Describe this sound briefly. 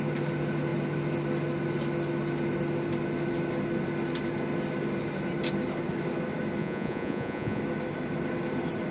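Boeing 737-900ER's CFM56-7B turbofan engines heard from inside the cabin over the wing, a steady hum with a rumble as the jet taxis.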